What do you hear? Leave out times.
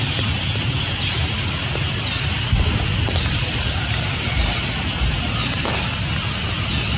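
Steady rain falling on forest foliage, with scattered drips and ticks.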